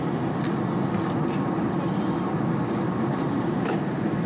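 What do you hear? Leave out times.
Steady running rumble of an E2-series Shinkansen heard inside the passenger car.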